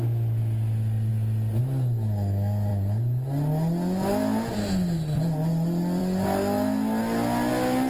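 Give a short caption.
Race-prepared EG Honda Civic's 1.8-litre four-cylinder engine, heard from inside the cabin, revving hard under load.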